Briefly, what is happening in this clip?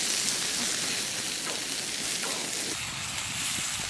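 Beef mince and tomato sauce sizzling steadily in a frying pan over a wood campfire, stirred with a spatula.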